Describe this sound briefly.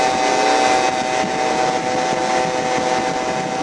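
Two-stroke scooter engine running hard while riding.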